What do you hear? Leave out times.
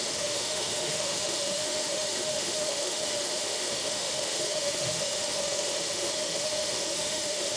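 Dental suction running with a steady hiss over a steady hum.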